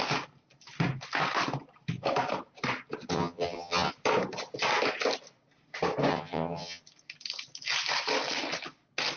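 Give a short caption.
Hockey card packs being torn open and their wrappers crinkled, with cards handled between. The tearing and crinkling comes in bursts.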